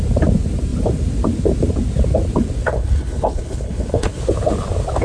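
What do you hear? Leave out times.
Small waves lapping against the hull of a bass boat in irregular light slaps and splashes, over a low wind rumble on the microphone.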